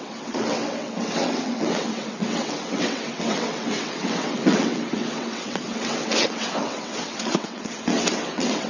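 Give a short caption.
Footsteps going down a stairwell.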